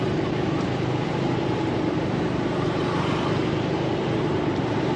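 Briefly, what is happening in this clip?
Motorbike engine running steadily while riding through city traffic, with other motorbikes and cars around.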